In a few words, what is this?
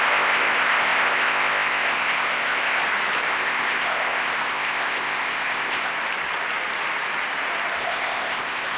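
applause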